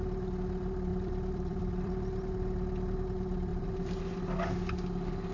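Small boat outboard motor running steadily at low trolling speed, an even hum that holds one pitch throughout.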